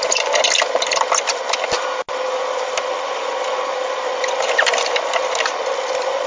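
Crinkling and crackling of the paper and tape carrier on a strip of adhesive car lettering as it is handled, lined up and pressed down by hand. It comes in two bunches, the first longer, over a faint steady hum.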